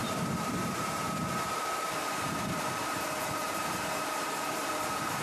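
Steady hum of sawmill machinery running, with a constant high whine over it.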